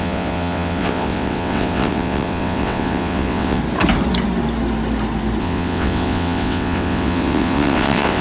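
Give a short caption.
Caterpillar hydraulic excavator's diesel engine running while the machine works its bucket through brush and earth, with several sharp knocks and cracks along the way.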